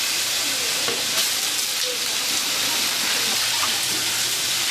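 Food cooking over high heat, giving a steady sizzling hiss, with a few light clicks.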